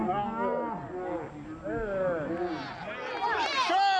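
Several voices shouting over one another during a rugby ruck. Some calls are long and drawn out, and the loudest shouts come near the end.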